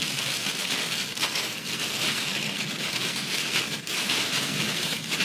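Rain and hail pelting the outside of a moving storm-chase vehicle, heard from inside the cab as a dense, steady patter of hits, driving through a supercell's hail core.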